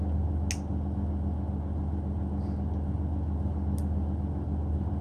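Steady low background hum. Over it, a few short sharp clicks of a plastic earbud housing being pried open with fingernails: one just under a second in and one about four seconds in.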